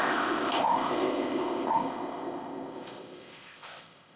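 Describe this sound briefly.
Table saw starting up suddenly and running.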